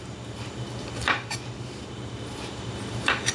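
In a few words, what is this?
knife chopping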